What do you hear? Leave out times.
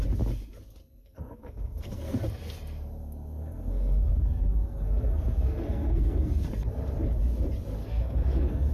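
Mahindra Thar's engine and drivetrain rumbling low and steady, heard from inside the cabin as it drives.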